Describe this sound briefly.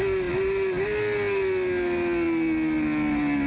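Onboard sound of a Kawasaki ZX-6R 636 inline-four racing engine at high revs.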